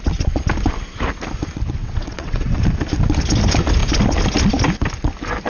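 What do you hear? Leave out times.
Mountain bike riding fast down a rough dirt trail: a continuous rattle and clatter of the bike knocking over bumps and roots, with tyres on loose dirt and a heavy low rush of wind on the microphone.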